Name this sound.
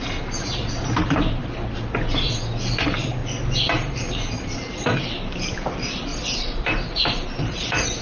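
spatula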